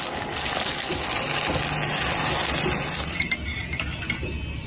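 Water running and splashing, louder for a second or two in the middle, then quieter, with a few light clicks near the end.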